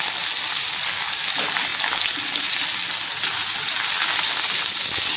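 Chopped onions sizzling steadily in hot oil in an iron kadai, just after being dropped into the oil.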